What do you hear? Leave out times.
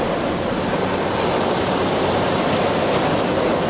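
Ocean surf washing onto a beach in a continuous rush.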